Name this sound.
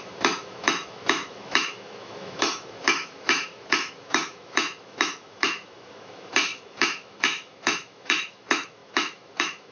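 hammer on anvil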